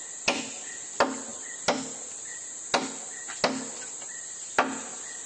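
Repeated blows of a hand tool striking wood, about seven strikes at an unhurried, fairly even pace, each a sharp knock with a short low thud. A steady high-pitched insect chorus drones underneath.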